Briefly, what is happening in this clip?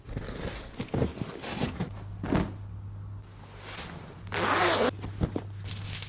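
Someone getting dressed: clothing rustling, scattered knocks and handling thuds, and short rasps.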